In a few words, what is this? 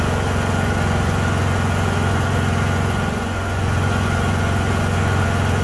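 lawn mower engine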